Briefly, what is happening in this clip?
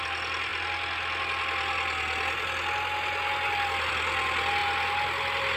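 Massey Ferguson 385 tractor's four-cylinder diesel engine running under load while pulling a tine cultivator through the soil.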